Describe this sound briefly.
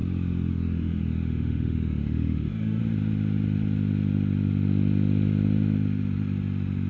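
Triumph Trident 660's three-cylinder engine running through an aftermarket Orion exhaust at road speed. Its note climbs and falls in pitch, with several brief dips.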